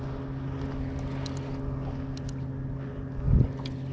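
A boat motor hums steadily at a low, even pitch, with a dull thump about three and a half seconds in.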